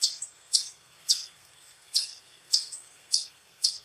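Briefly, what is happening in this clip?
Eastern chipmunk giving its chip call.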